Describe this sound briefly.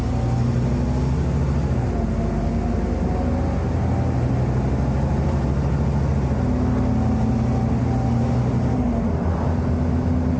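Scania DC09 five-cylinder diesel bus engine heard from inside the passenger saloon, with the ZF automatic gearbox.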